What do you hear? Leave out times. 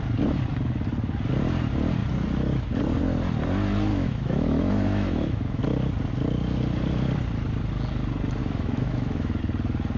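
Off-road dirt bike engine running hard the whole time, its revs rising and falling with the throttle.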